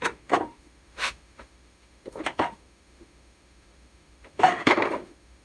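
Short, sharp metal clicks and knocks from a shop press being worked to straighten a screwdriver blade's tip, the steel shaft pressed against a steel plate on plywood blocks. A longer scraping, handling sound comes about four and a half seconds in.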